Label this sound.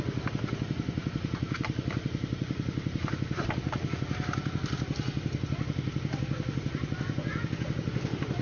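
bamboo slats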